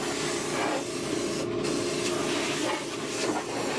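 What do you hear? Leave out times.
Handheld air-fed spot sand blaster spraying abrasive onto a steel truck frame.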